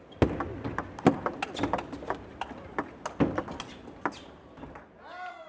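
Table tennis rally: the ball clicks off the rubber-covered rackets and the table in a quick, irregular string of sharp clicks for about four seconds. Near the end a voice calls out briefly.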